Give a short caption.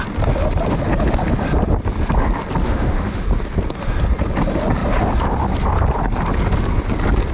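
Mountain bike riding fast down a dirt forest trail: wind rushing over the microphone, knobbly tyres rolling over dirt, and the bike rattling and knocking over bumps.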